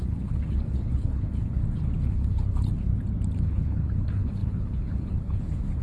鹽埕區沙地里, Kaohsiung City - In the dock
In the dock